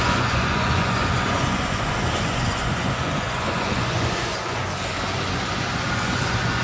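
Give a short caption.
Heavy diesel earthmoving equipment, a Caterpillar crawler dozer and a dump truck, running steadily under load.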